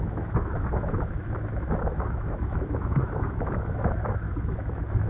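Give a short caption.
Strong wind buffeting the microphone on the deck of a sailboat, a steady low rumble broken by frequent crackles over the rush of wind and water.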